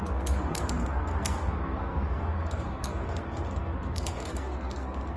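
Outdoor ambience: a steady low rumble with scattered light clicks and ticks throughout.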